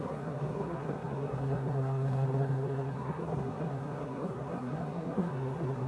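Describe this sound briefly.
Car engine and tyre noise heard from inside a moving car: a steady drone whose engine note shifts a little as the speed changes, with a few light clicks.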